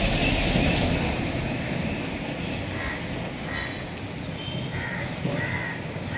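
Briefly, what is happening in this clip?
Birds calling.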